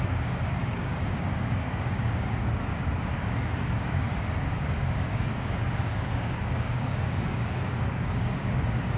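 Steady low rumble with a fainter hiss above it, unchanging throughout, with no distinct clicks or other events.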